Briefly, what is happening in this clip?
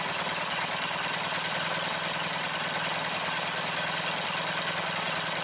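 Briggs & Stratton 18 hp horizontal-shaft engine on a riding mower running steadily with the choke pushed in, sounding decent. It has just been started on a newly replaced starter.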